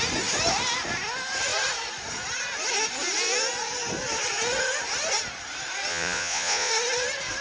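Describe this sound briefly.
Several nitro RC buggy engines whining high, their pitches rising and falling and overlapping as the cars accelerate and brake around the track.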